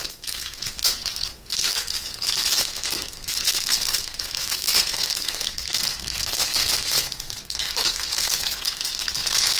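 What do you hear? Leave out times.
Clear plastic packaging crinkling and crackling as hands twist and pull at a tightly sealed bag of diamond painting drills that is hard to get open. Constant sharp crackles.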